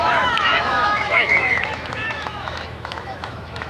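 Several voices of players and spectators shouting over one another around a tackle on the field, loudest in the first two seconds, with a brief shrill held note about a second in, then dying down.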